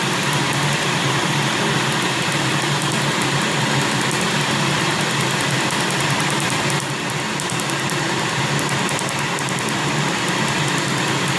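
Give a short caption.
PicoSure picosecond tattoo-removal laser firing, a rapid train of sharp clicks, one per pulse, over the steady whir of the machine's cooling.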